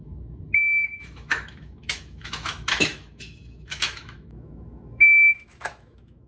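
Two steady high beeps from a shot timer, about four seconds apart, each followed by a run of sharp clicks and rattles as a CZ P-10 C pistol is drawn from a belt holster and dry-fired.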